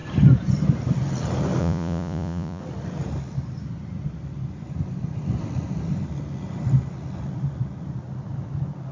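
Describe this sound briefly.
Single-engine light aircraft's piston engine droning steadily, heard from inside the cabin as the plane rolls along a grass airstrip.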